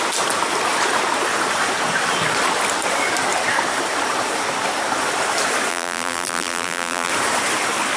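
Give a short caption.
Shallow rocky stream running steadily, an even rush of flowing water, with a few light clicks here and there.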